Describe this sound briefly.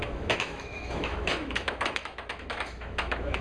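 Air hockey puck clacking sharply against the mallets and the table's rails in fast, irregular rallies of hits, over a deep steady hum.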